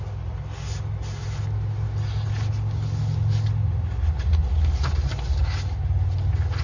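Paper rustling and sliding as handmade journal pages, tags and an envelope are handled and the pages turned, in short scratchy strokes. A low rumble runs beneath them and grows louder in the middle.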